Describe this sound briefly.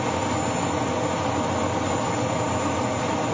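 Steady cockpit noise of the Bloodhound land speed record car: the whine of its Rolls-Royce EJ200 jet engine over a constant rush of air and wheel noise as the car runs down the desert track with its parachute out.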